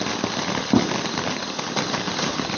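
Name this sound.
firework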